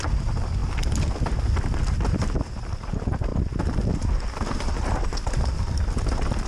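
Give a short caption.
Orbea Rallon mountain bike descending a rough forest trail at speed: tyres crunching over rocks and roots, the bike rattling with many sharp knocks, and a heavy wind rumble on the helmet-mounted microphone.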